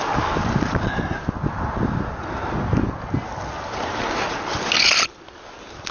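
Gloved hands and body brushing and scraping against conifer branches and bark while climbing: continuous rustling with soft knocks, and one loud brushing burst about five seconds in, after which the sound drops off sharply.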